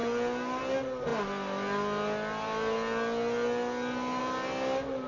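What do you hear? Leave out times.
Car engine heard from inside the cabin on a fast lap of a race circuit. It revs up repeatedly, with a sudden drop in pitch at each upshift, and slowly winds down again into the corners.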